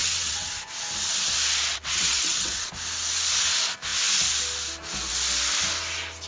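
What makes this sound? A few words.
sanding pad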